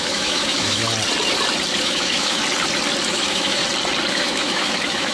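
Battered chicken pieces sizzling as they deep-fry in a wok of hot oil: a steady hiss of bubbling oil.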